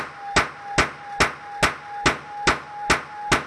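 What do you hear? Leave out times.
Small propane noise cannon with a spark-ignited initiator chamber and a spiral-wrapped barrel, firing repeatedly under a held command.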